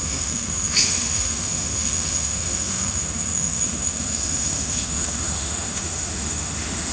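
Insects droning steadily as one continuous high-pitched tone, with a sharp click about a second in.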